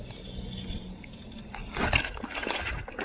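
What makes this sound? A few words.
trolling motor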